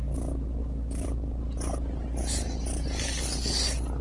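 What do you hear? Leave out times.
Ragdoll cat purring steadily close to the microphone while being stroked.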